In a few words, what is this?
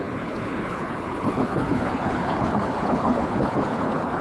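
wind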